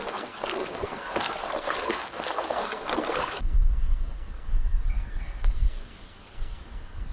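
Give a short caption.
Shallow forest stream running steadily, with a person wading through the water.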